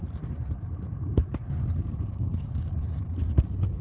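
Low, steady rumble of a scooter rolling over pavement, mixed with wind on the phone's microphone, with a few sharp knocks.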